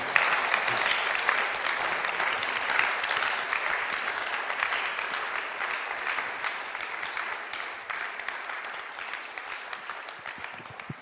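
Audience applauding at the end of a lecture, a dense patter of many hands that slowly dies away and then cuts off abruptly.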